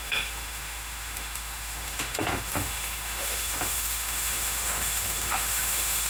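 Ivy gourd and grated coconut sizzling in oil in a kadai while a perforated ladle stirs them, its strokes scraping and clinking against the pan. A sharp clink comes just after the start, and a cluster of scrapes follows about two and a half seconds in.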